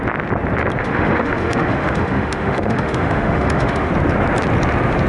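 Wind buffeting the camera microphone in a steady noisy rush, strongest in the first half-second, with scattered small ticks throughout.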